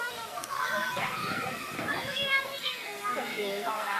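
Young children's voices chattering and calling out as they play, with some low rumbling noise in the middle.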